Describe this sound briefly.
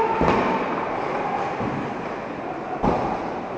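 Indoor ice rink during hockey practice: a few sharp knocks of pucks and sticks, about three spread through, over echoing hall noise of skating and distant voices.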